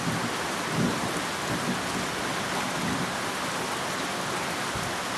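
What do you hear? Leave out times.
Long rolling thunder rumble over steady rain.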